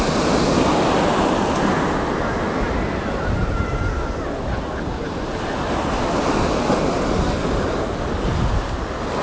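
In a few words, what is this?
ocean waves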